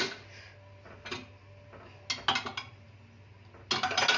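Dishes and kitchen utensils being handled and set down on a counter: separate sharp clinks and knocks, a quick cluster of them about halfway through, and a longer noisy clatter near the end.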